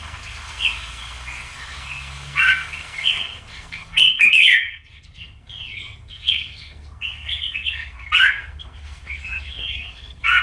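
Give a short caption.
Red-whiskered bulbul singing.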